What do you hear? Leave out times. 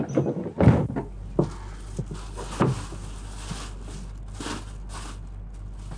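Plastic carrier bags rustling and crinkling as they are handled and rummaged through, over a steady low hum.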